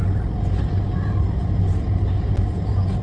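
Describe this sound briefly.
A steady low hum.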